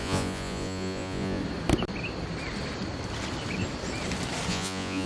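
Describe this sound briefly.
Woodland ambience: a steady high-pitched insect drone with faint scattered bird chirps, broken now and then by sharp snaps and rustles of twigs and leaves in the undergrowth.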